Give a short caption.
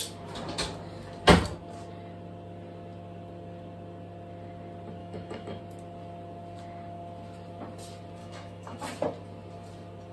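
Kitchen handling noises: scattered knocks and clatters of utensils and dishes.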